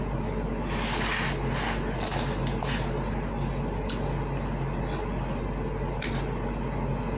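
A person eating grilled chicken and rice by hand: wet, squishy chewing with a few sharp mouth clicks.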